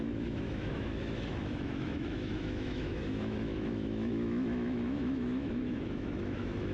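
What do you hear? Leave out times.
Dirt bike engine running under way, its pitch rising and falling again and again as the throttle is worked and gears change.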